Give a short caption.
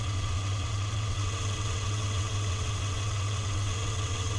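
Soma Smart Shades battery motor winding a roller blind's beaded chain to raise it slowly, on its slow, quiet setting. It makes a steady low hum with a faint whine that drifts gradually upward in pitch.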